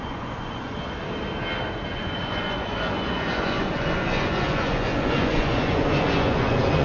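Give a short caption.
A steady engine-like drone with a faint high whine, slowly growing louder.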